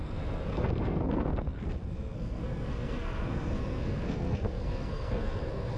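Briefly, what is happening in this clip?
Steady rush of wind buffeting the camera microphone as a gravel bike rolls fast downhill on pavement.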